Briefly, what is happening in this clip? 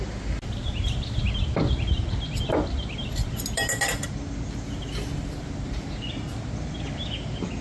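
Crockery and cutlery on a table: two sharp knocks.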